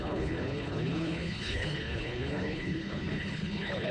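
Indistinct distant voices over a low, steady engine hum.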